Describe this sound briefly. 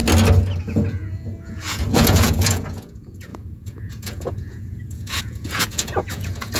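A flock of chickens clucking.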